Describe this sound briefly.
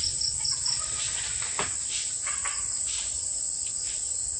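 Rural outdoor ambience: steady high-pitched buzzing of insects throughout.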